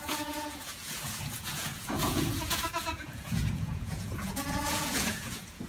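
Boer goat kids bleating: three calls about two seconds apart, with rustling of the dry leaf bedding under their hooves.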